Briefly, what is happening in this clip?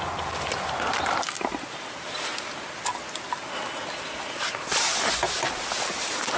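Light handling noises of a raw lamb joint and chopped onion being placed into a cast-iron Dutch oven: soft rustling with scattered small clicks and taps.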